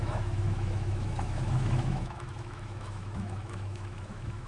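Boat's outboard engines idling as a steady low hum, with wind and water noise over it. The sound drops to a quieter hum about two seconds in.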